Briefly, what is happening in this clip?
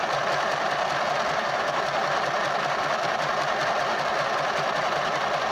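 Mini electric sewing machine running steadily and stitching, driven continuously by its on/off switch rather than a foot pedal.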